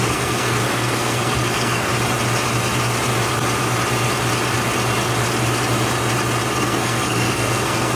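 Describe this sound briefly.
Metal lathe running steadily.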